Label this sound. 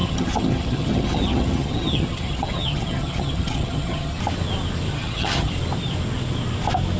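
bird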